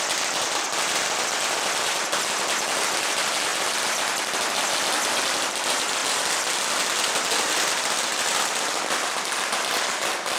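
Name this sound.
firecracker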